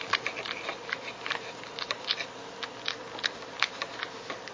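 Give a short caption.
Cat licking the edge of a George Foreman grill.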